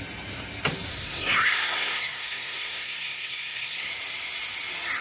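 Morbidelli Author 600 KXL CNC machining center working: a click about half a second in, then a loud, steady hiss from about a second in that cuts off sharply near the end.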